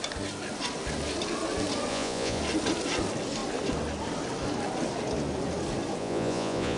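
A goat-cheese sauce sizzling and bubbling in a stainless steel pot as it is stirred with a spoon: a steady hiss dotted with small crackles.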